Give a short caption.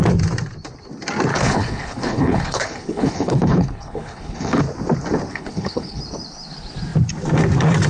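Irregular knocks, thumps and scrapes on a plastic kayak deck as a large northern pike is handled there and lifted.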